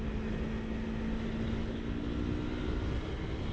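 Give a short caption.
2019 Yamaha R3's 321 cc parallel-twin engine pulling under way, over heavy wind noise on the microphone.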